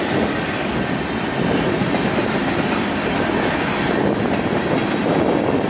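Freight train cars (covered hoppers and a tank car) rolling past, steel wheels clicking over the rail joints above a steady rumble.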